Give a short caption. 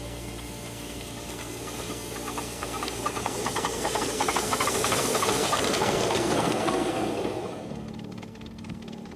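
1-inch scale ride-on miniature trains running on their track, a small live steam locomotive among them.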